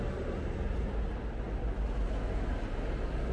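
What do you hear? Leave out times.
Low, steady rumble of city street traffic.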